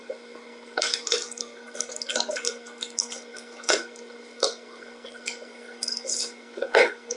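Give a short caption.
A knife scraping and cutting at packing tape and cardboard on a shipping box.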